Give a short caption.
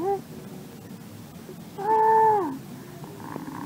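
A baby vocalizing while feeding from a bottle.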